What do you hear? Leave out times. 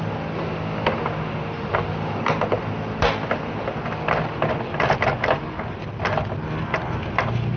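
Irregular plastic clicks and knocks from hands working the wire connectors and plastic housing of an air-conditioner indoor unit's control board.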